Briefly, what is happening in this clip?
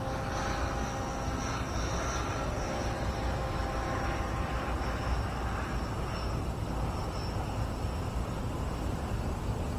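Electric RC helicopter's rotor and motor whine heard from the ground as it climbs and flies away.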